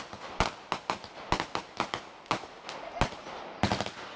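Consumer fireworks going off in quick succession: irregular sharp bangs of bursting shells, about three a second, over a steady noisy rush between them.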